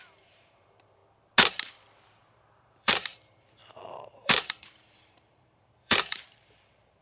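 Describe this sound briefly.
KalibrGun Springbok PCP air rifle, shrouded, fired about a dozen times at a steady pace.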